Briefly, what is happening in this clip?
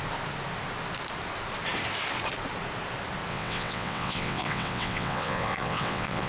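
Close-up sounds of biting into and chewing pizza.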